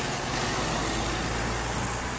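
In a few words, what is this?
turboprop aircraft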